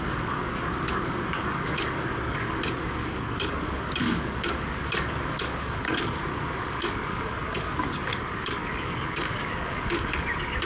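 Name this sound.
crossing bell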